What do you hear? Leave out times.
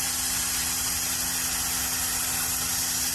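Steady hiss of a pressure washer's jet spraying water onto a car floor mat.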